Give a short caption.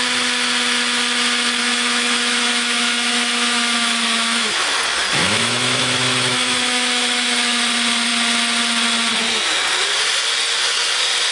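Hammer drill with a 3/16-inch masonry bit boring steadily into brick.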